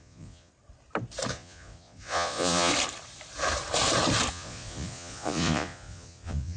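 Wet fishing net being hauled in and shaken out over a small outrigger boat: three bursts of water splashing and spraying off the mesh, after a few short knocks against the boat.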